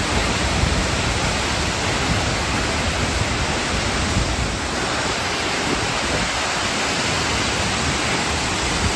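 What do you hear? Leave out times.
Waterfalls and a rocky mountain stream rushing: a steady, dense hiss of falling water.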